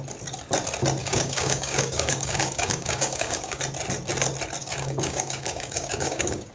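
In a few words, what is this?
whisk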